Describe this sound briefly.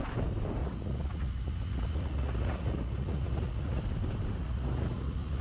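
Steady wind rush buffeting the microphone of a camera mounted on a moving motorcycle, with the bike's engine and road noise running underneath.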